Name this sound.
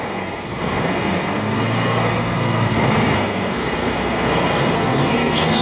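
car horn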